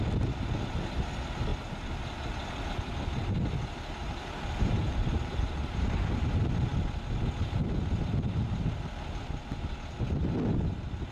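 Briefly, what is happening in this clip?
International DT466 diesel engine of a service truck running steadily while the Liftmoore crane on its bed raises its boom.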